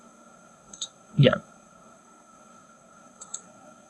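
Two faint computer mouse clicks, one about a second in and one near the end, with a short spoken "yeah" between them; otherwise near silence.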